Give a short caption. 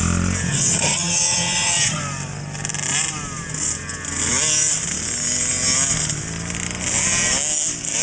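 KTM 50cc two-stroke dirt bike engines revving up and falling back again and again as they race around a motocross track.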